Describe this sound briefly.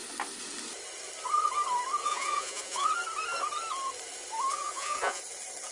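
Octopus and vegetables sizzling as they are stir-fried in a wok over a gas flame, with the spatula scraping and tossing the food in bursts of quick strokes.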